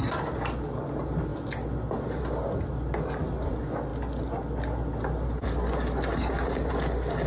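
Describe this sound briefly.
Porridge being stirred in a pot with a wooden spatula, the spatula knocking and scraping against the pan now and then, over a faint steady hiss.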